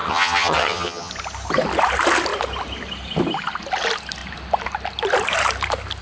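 Kayak paddle dipping into calm river water, with splashes and drips from the blade every second or two.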